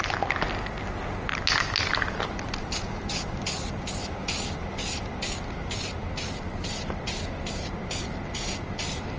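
Aerosol can of clear lacquer spraying in short hissing bursts, about three a second, as the finish is laid on in a thin coat. A few sharp clicks come first, the loudest about one and a half seconds in.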